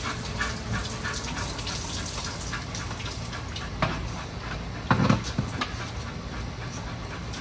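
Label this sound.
dog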